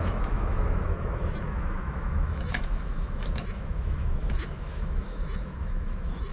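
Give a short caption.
Female Daurian redstart calling.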